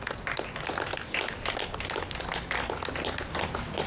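A run of irregular sharp clicks and crackles, several a second, busiest in the middle.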